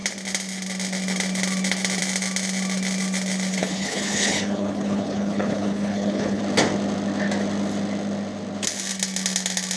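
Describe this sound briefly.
A power tool working on metal, running steadily with a constant hum under hissy, crackling noise that comes in several long stretches with brief breaks between them.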